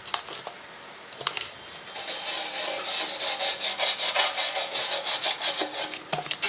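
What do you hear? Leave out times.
Toothbrush bristles scrubbing the aluminium freezer box panel with thinner in rapid back-and-forth strokes, cleaning burnt soot off the freshly brazed patch. The scrubbing comes in two spells, with quieter light scraping and clicks between and after.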